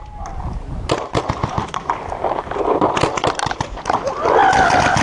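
Compressed-air paintball markers firing: about a dozen sharp single pops at irregular spacing, several in quick succession around two and a half to three and a half seconds in.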